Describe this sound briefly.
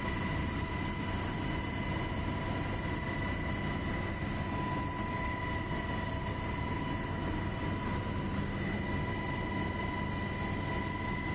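Helicopter turbine and rotor noise heard from inside the cabin: a loud, steady rushing noise with a high whine held on one pitch.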